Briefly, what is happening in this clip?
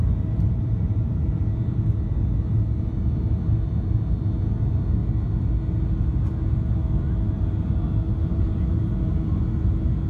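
Boeing 737-800's CFM56-7B turbofan engines running, heard from inside the cabin: a loud, steady, deep rumble with a few steady humming tones on top.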